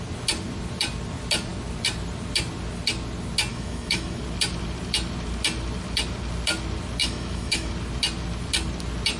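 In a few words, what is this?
clock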